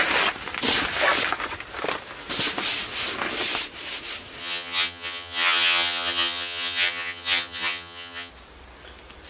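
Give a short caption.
Paper floor-protection sheeting being handled and laid down, in spells of rustling and crinkling, with scattered knocks and clicks.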